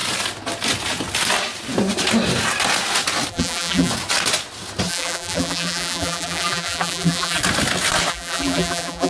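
Black plastic stretch wrap being cut and torn off a large shipping crate, crackling and rustling in irregular bursts.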